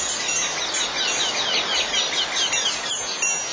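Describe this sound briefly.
Chimes tinkling over a soft steady hiss.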